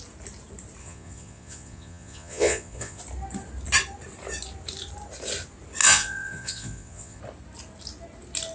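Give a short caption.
Scattered chewing and mouth sounds of someone eating by hand, with fingers working in stainless steel bowls and a plate.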